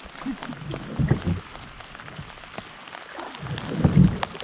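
Light rain pattering in many small drops, with a few low thuds, the loudest about three and a half seconds in.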